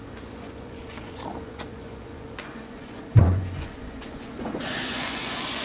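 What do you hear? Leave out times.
Kitchen handling sounds.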